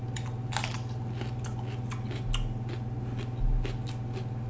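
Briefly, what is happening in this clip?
Crisp crunching of a raw green bell pepper being bitten into and chewed, with irregular crackles and a few louder crunches. A steady low hum runs underneath.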